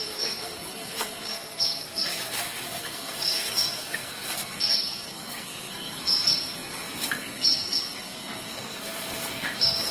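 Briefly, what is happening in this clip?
Hummingbirds chipping.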